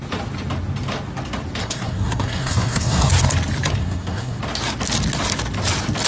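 A cat's paw scrabbling inside a paper carton of onion rings: irregular paper rustling and crinkling with light taps, starting a moment in, over a low hum.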